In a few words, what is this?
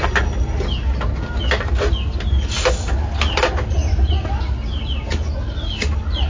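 birds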